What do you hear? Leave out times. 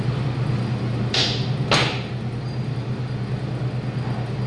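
Steady low machine hum.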